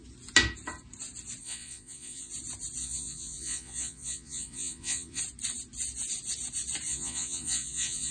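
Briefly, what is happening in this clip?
Toothbrush bristles scrubbing cleaning paste over a metal dragonfly ornament.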